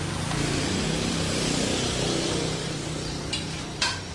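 Pressure cooker lid being twisted open: a steady metal grinding with a hiss for about three seconds, then a few clicks and a sharp clank about four seconds in.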